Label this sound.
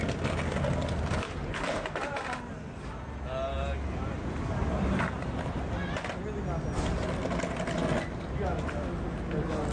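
skateboard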